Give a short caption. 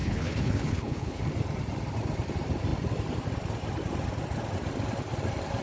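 Steady low rumble and rushing road noise of a vehicle driving along a city road, heard from on board.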